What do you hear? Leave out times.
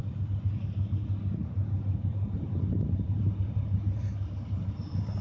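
Diesel locomotives of an approaching CSX freight train, heard as a steady low rumble.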